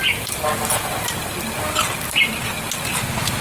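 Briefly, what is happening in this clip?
Outdoor ambience: a steady low hum and a faint, steady high tone, with a few short bird chirps and scattered small clicks.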